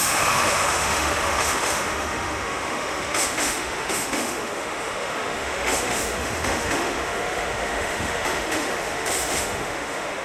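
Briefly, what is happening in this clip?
Diesel-hauled freight train passing close by.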